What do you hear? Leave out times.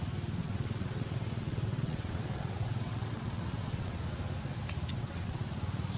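Steady low outdoor rumble.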